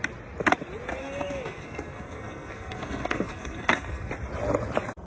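Skateboard wheels rolling on concrete, with many sharp clicks and clacks from the board. A short voice call rises and falls about a second in.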